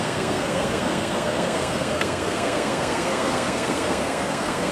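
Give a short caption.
Steady wash of choppy sea swell and breaking surf.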